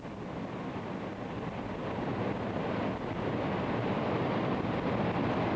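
Steady rushing noise of floodwater pouring over and cutting through an eroding earthen cofferdam, growing gradually louder.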